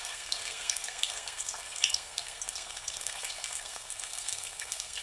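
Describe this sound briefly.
Batter-coated rice balls deep-frying in hot oil in a pan: a steady sizzle with many small crackles and pops.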